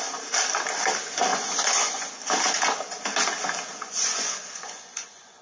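Irregular crackling and rustling of litter, paper and plastic strewn over the floor, in uneven clusters of sharp clicks that die away just after four and a half seconds in.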